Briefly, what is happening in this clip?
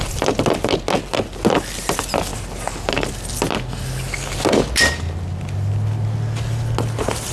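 Hockey stick and pucks on pavement.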